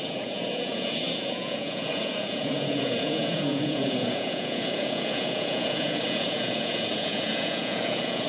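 The four engines of a 1:10 scale RC Super Constellation model airliner running at low throttle as it taxis on grass, propellers turning. The engines make a steady hum whose pitch wavers a little.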